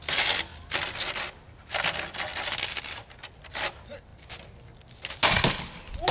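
A plastic snow shovel scraping and knocking along a concrete sidewalk as it shoves a plastic bottle, in a series of short rasping scrapes. Near the end there is one sharp, loud thump.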